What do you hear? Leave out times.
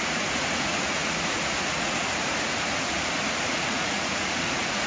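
Large tiered waterfall pouring over rock ledges into a pool: a loud, steady, even rush of falling water with no let-up.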